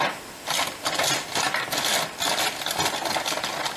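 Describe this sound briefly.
A hand rubbing briskly back and forth over paper and card, pressing the layers of a card bookmark flat.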